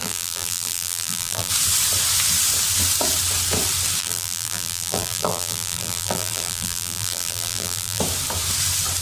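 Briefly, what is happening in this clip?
Sliced onions sizzling in hot oil in a wok while being stirred with a wooden spatula.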